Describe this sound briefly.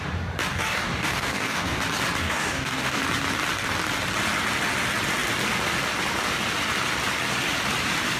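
Long strings of firecrackers going off in a dense, continuous crackle of rapid pops.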